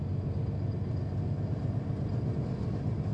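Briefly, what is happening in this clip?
Cummins ISL9 inline-six turbo diesel of a NABI 40-foot transit bus, heard from inside the cabin while the bus is under way.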